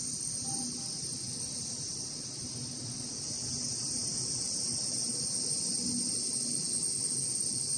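Chinese high-speed electric train rolling along a station platform, heard as a low, even rumble. Over it runs a steady high-pitched hiss with a thin whistle-like tone in it, louder than the train.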